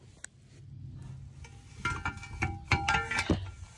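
Steel jacking gear being handled: a run of sharp metal clinks and clanks, each ringing briefly, starting about halfway through.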